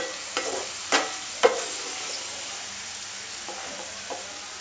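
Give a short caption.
Sliced onions sizzling in hot oil in a non-stick frying pan, fried soft and golden.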